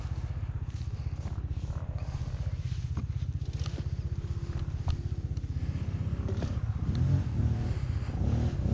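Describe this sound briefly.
Dirt bike engine idling steadily.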